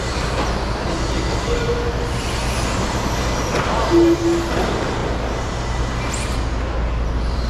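Steady rushing noise with a low hum under it in the indoor RC track hall, with faint, brief high whines from RC stadium trucks racing on the clay track.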